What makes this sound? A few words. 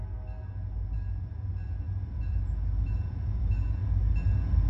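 train horn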